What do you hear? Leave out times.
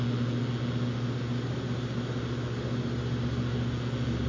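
Miller Syncrowave TIG welder humming steadily.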